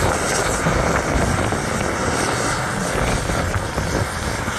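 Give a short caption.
Bobcat compact track loader running with its snowblower attachment throwing snow, under heavy blizzard wind buffeting the microphone in gusts.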